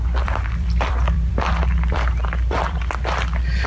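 Footsteps walking along a dirt and gravel trail, about two steps a second.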